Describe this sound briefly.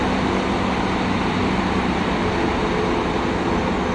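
Class 150 Sprinter diesel multiple units' underfloor diesel engines running.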